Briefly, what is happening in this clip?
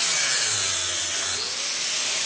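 Electric angle grinder grinding a weld bead down on steel plate, its whine dipping and rising as the disc bears on the metal.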